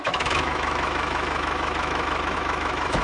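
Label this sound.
tractor engine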